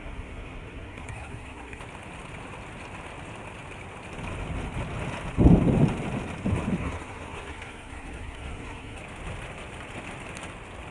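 Steady rain, with a clap of thunder about halfway through. A rumble builds, then comes a sharp crack, a second peak about a second later, and the rumble fades within a couple of seconds.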